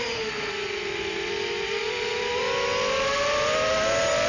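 Racing quadcopter's four T-Motor 1806 2300kv brushless motors and 5-inch propellers whining in flight. The pitch sags over the first second or two, then climbs slowly back as the throttle changes.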